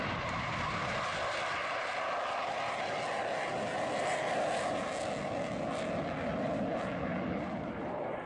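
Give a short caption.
Loud, steady jet engine noise from a Panavia Tornado's twin RB199 turbofans as the jet flies past overhead.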